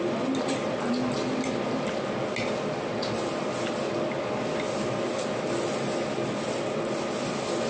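Spoon and fork clinking and scraping on a ceramic plate while eating rice, a sharp clink about two and a half seconds in and a few fainter ones later, over a steady background hum.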